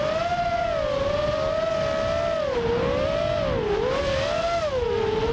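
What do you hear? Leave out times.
Racing quadcopter's four Cobra 2206 2100KV brushless motors and propellers whining close up, the pitch constantly rising and falling as the throttle is worked through fast turns.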